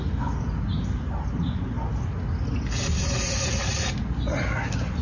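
Aerosol carburetor cleaner sprayed in one hissing burst of about a second, a little past halfway, followed by a shorter hiss, used as a starting aid for a mower engine with a gummed-up carburetor.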